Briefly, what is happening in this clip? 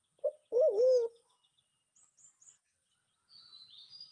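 White-faced cuckoo-dove (Sulawesi black pigeon, Turacoena manadensis) calling: a short note followed at once by a longer, slightly arched low coo.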